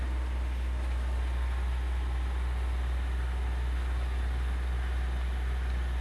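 Sailboat's engine running steadily as the boat motors in with the sails down: an even, low drone.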